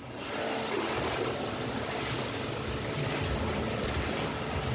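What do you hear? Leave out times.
Packing paper and plastic wrap rustling and crinkling as they are pulled out of a cardboard shipping box.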